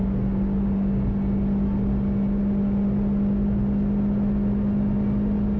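Onboard sound of a Volkswagen Golf 7 GTI TCR's turbocharged two-litre four-cylinder running at high revs in one gear at around 190–200 km/h: a loud, steady drone, with road and wind noise underneath.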